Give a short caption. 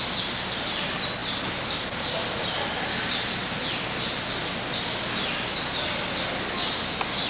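Small birds calling steadily in the background: a run of short, high, falling chirps over a constant hiss.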